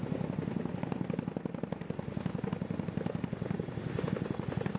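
Boeing CH-47 Chinook tandem-rotor helicopter hovering, its rotor blades making a fast, steady, rhythmic chop.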